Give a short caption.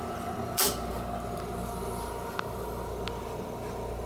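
Cooling fan of an ACMI 300 W xenon light source running with a steady hum made of several tones, over a low rumble.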